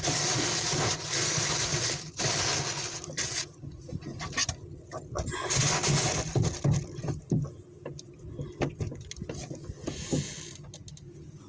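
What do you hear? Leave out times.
Plastic bag crinkling and rustling in loud stretches as it is pulled over a styrofoam cooler box.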